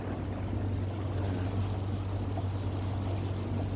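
Motor of a small aluminium boat running steadily under way, a constant low drone, with water rushing along the hull.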